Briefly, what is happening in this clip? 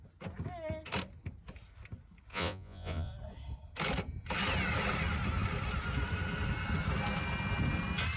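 Irregular metal knocks and clanks from work on a stuck suspension bolt at a car's rear knuckle.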